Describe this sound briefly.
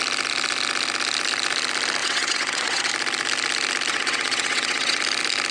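Scale-model Stirling-cycle traction engine running steadily at speed: a fast, even mechanical clatter from its piston and crank.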